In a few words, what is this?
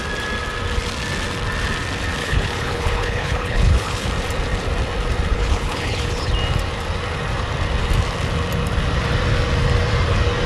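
jet engine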